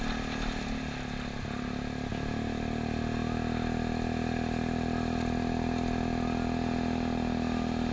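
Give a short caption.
Yamaha Cygnus 125 cc single-cylinder scooter engine under way.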